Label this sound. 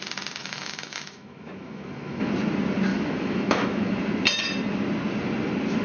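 forge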